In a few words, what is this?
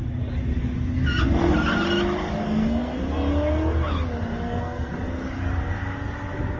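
car engine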